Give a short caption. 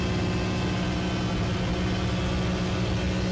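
Arctic Cat Wildcat XX side-by-side's engine running at a steady cruising speed, with a loud, even engine drone over a low, uneven rumble of the ride.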